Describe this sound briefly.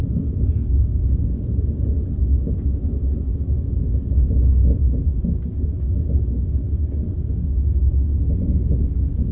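Cabin noise inside a KTX-Sancheon train running on the rails: a steady low rumble.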